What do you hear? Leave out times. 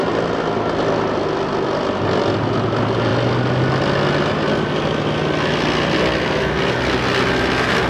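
Heavy military diesel engines of a column of armored vehicles driving past, their note rising and falling as they change speed.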